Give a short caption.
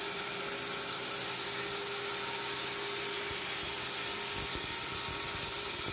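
Carpathian SMSA 110 band sawmill running, its electric-motor, belt-driven bandsaw blade cutting along a squared timber beam: a steady mechanical whirr with a hiss. The sound shifts abruptly several times.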